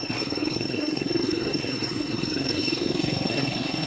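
An engine running steadily, a rapid low throbbing pulse, with a faint steady high-pitched tone above it.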